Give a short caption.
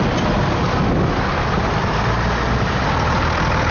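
Vintage bonneted Scania trucks' diesel engines running as the trucks drive past, engine pitch rising as they accelerate away.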